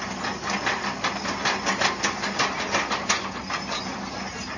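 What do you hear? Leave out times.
Crawler excavators, a Kobelco SK200 and Hitachi Zaxis machines, travelling in a line: diesel engines running with a steady low hum under a dense, irregular clanking of steel tracks.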